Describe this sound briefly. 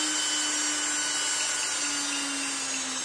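Small brushed DC motor running from a bench power supply.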